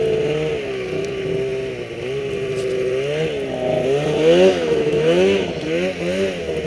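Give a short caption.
Snowmobile engine running off-trail in deep snow, its pitch rising and falling constantly as the throttle is worked up and down.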